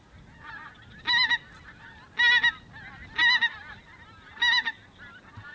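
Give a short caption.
Goose honking.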